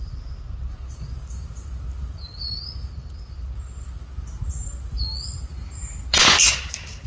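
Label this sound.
air rifle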